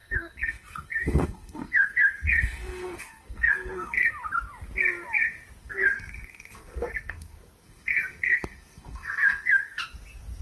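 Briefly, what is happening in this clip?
Campo troupial (currupião) singing: short whistled notes in quick pairs and triplets, phrase after phrase with brief gaps.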